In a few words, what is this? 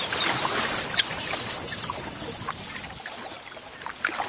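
water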